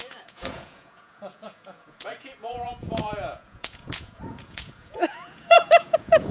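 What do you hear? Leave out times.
Burning wooden trellis crackling, with scattered sharp pops and cracks at irregular intervals.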